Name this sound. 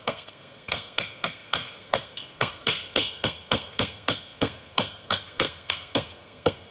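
machete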